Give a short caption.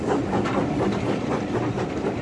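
Two-cylinder BR Standard Class 4MT tank steam locomotive working a train.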